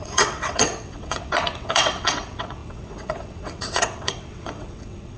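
Irregular small metal clicks and taps as a pocket-knife blade is fitted and positioned in an aluminium clamp fixture. The clicks come about every half second, the sharpest about two seconds in, and they thin out after about four and a half seconds.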